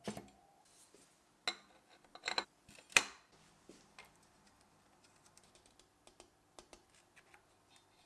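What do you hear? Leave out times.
Hand tools and bicycle crankset parts being handled: scattered metallic clicks, taps and a few sharp knocks.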